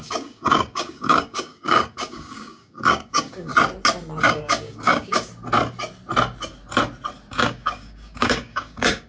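Large fabric shears cutting through dark cloth on a table: a steady run of blade snips, about two a second, that stops shortly before the end.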